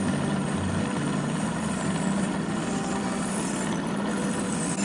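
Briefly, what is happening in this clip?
Metal lathe running steadily, turning a brass ring with a cutting tool that throws off curled brass chips: an even machine hum.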